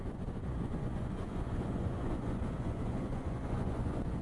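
Heavy wind rush on a helmet chin-mounted GoPro microphone at highway speed, over the motorcycle's engine, as the bike accelerates past 100 km/h. The noise is loud and steady throughout.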